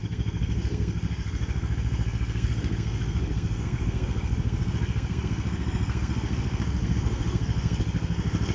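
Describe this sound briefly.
1953 John Deere 40 tractor's two-cylinder engine running steadily under load while driving a bush hog rotary cutter through tall grass.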